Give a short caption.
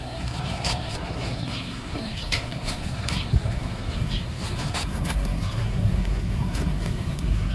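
A large kitchen knife slicing the rind off a fresh pineapple on a wooden board: a string of short, crisp cuts and scrapes.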